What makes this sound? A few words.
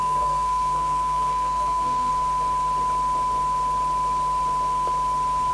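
test tone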